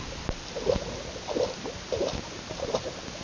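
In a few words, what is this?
water lapping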